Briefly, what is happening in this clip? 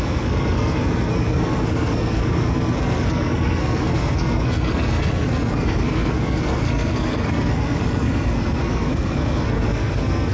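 Semi truck's engine and tyres rumbling steadily, heard from inside the cab as it rolls along a gravel road.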